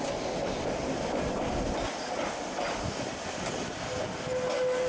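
Snaefell Mountain Railway electric tramcar No. 5 rolling past over trackwork, its wheels rumbling and clicking over rail joints and crossings at uneven intervals, with a steady tone coming in near the end.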